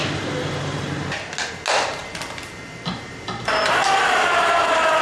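A few sharp knocks and clicks, the loudest about one and a half seconds in, then a cordless drill/driver starts about two thirds of the way through and runs with a steady motor whine that sinks slightly in pitch as it drives a screw into the end grain of a clamped board.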